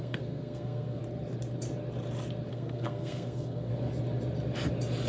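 Person chewing a mouthful of concha (soft Mexican sweet bread with a crumbly sugar topping): faint soft mouth and crumb sounds over a steady low hum. A single thump comes near the end.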